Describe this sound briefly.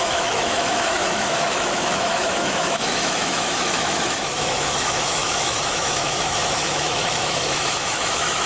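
The small engine of a homemade bandsaw mill running steadily, with a steady whine over the engine.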